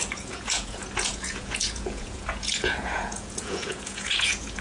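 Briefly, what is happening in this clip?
Close-miked wet mouth sounds of eating mutton curry and bone meat by hand: irregular chewing, lip-smacking and sharp wet clicks.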